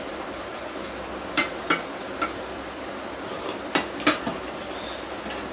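Stainless steel plates and small steel bowls clinking as they are handled during a meal: a few sharp clinks about a second and a half to two and a half seconds in, and two more around four seconds in.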